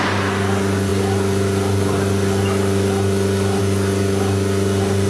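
CNC router with a tangential knife head running: a steady machine hum at one constant pitch with several overtones and a light hiss over it.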